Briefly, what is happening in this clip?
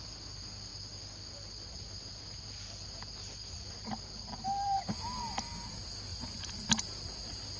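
Steady chorus of insects in the forest, a shrill high drone at two pitches.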